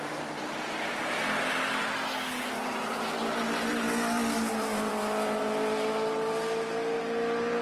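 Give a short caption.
Cars driven hard on a race circuit: a loud mix of engine and tyre noise.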